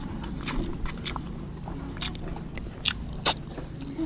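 Close-up eating sounds of a person chewing rice and fish, with scattered short wet clicks from the mouth; the sharpest click comes about three and a half seconds in.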